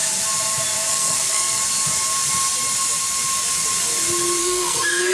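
Steam hissing steadily from a standing narrow-gauge steam locomotive, with a thin steady whistling tone in the hiss. About four and a half seconds in, a steam whistle starts sounding, a low and a high note together.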